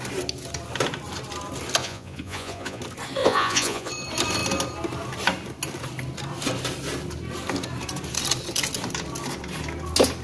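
Scattered clicks and knocks of hands handling components and cables inside an open desktop PC case.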